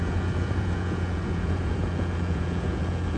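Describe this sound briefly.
Yamaha Grizzly 450 ATV's single-cylinder four-stroke engine running while riding, its pitch shifting up and down several times as the throttle changes.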